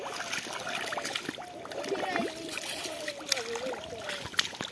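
Bare hands sloshing and squelching through shallow mud and water, with small splashes and scattered wet clicks. A faint wavering tone runs underneath.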